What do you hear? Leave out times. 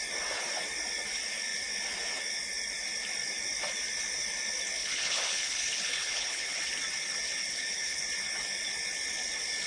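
Steady high-pitched chorus of night insects, shimmering without a break.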